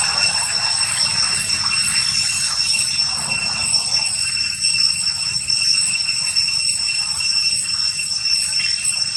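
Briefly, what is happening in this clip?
Steady, high-pitched insect drone: one held tone with fainter overtones above it, unbroken throughout, over a low rumble.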